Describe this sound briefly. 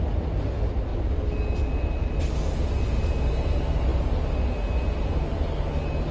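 Transmilenio bus engine and drivetrain running, heard from inside the cabin at the front, with a deep rumble and whining tones that swell and fade as the bus slows and pulls away.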